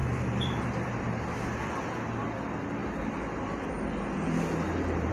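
A steady low mechanical hum with a noisy hiss over it, without a break.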